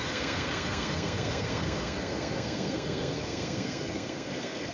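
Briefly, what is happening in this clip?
Surf on a sandy beach: a long-period ocean swell wave breaks and its foam washes up the sand.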